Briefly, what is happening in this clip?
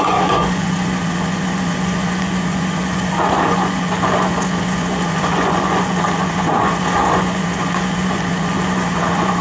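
Diced zucchini, yellow squash and onions sizzling steadily in butter in a stainless steel pot on high heat.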